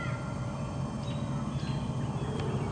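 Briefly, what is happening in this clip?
Small birds chirping and calling over and over, over a steady low rumble.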